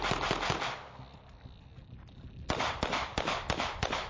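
Glock 17 9mm pistol firing a fast string of shots, a pause of nearly two seconds, then a second fast string. The brand-new gun cycles through its first rounds without a malfunction.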